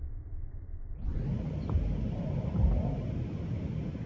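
Steady low outdoor rumble on the camera microphone, thin at first and becoming fuller and brighter about a second in.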